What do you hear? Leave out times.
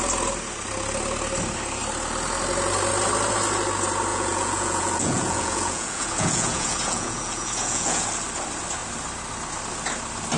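Diesel engine of a tipper truck running steadily while its hydraulic hoist lifts the body to dump a load of soil, with a faint whine over the engine note.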